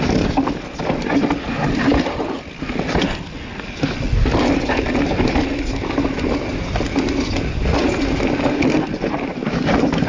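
Commencal Meta mountain bike descending a rocky trail: tyres clattering over rock with sharp knocks and rattles of the bike, choppy at first, settling into a steadier rolling rumble about four and a half seconds in.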